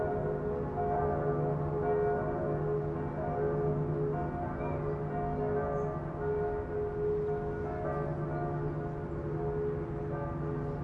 Vallendar, Deutschland - church bells in distance
TASCAM DR-100mkII with integrated Mics
Vallendar, Germany, 19 October 2014, 09:02